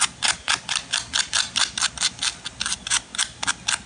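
Fine sandpaper rubbed rapidly back and forth over a small brass electrical terminal, about six strokes a second. The terminal is being cleaned because burnt contacts in the Kärcher K2 trigger switch no longer make full contact, which leaves the pressure washer cutting out or failing to start.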